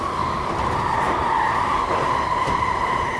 Underground on a Victoria Line tube train, London, UK - Schreech and speed; tube from KingsX to Highbury
Sitting on the tube and contemplating the sounds. This is one of the most noisy stretches in London.
8 February 2018